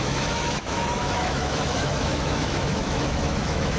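Diesel tractor engines running as tractors drive past close by, over a steady rush of road and traffic noise.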